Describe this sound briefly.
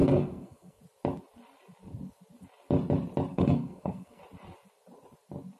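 Aerial firework shells bursting, heard as dull thuds through window glass. They go off irregularly, a few spaced out early on.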